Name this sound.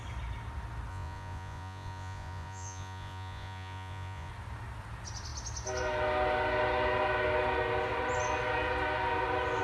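horn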